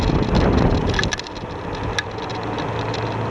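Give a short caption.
Wind noise on the microphone and road noise from a Kaabo Wolf King GT electric scooter riding along a street, with frequent short knocks from the road surface.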